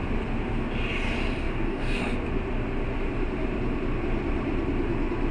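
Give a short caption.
Kintetsu 8600 series electric train running, heard on board as a steady rumble of wheels on rails.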